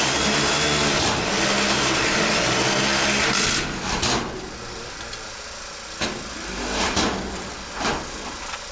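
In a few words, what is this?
power drill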